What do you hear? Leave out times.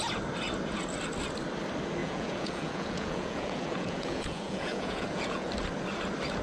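Steady rushing of flowing river water.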